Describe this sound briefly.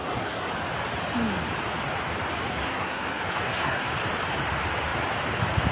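Water pouring over a low river weir: a steady, unbroken rushing.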